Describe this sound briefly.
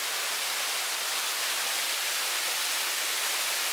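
Mountain waterfall pouring down a rock face.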